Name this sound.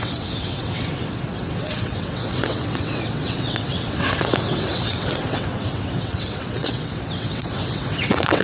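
fishing net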